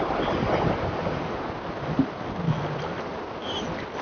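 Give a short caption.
Steady rush of river water running over a shallow riffle, gradually getting quieter.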